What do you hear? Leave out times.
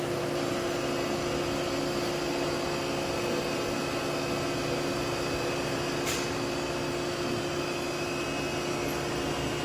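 Surface grinder running steadily with a hum of fixed tones from its motor and spindle.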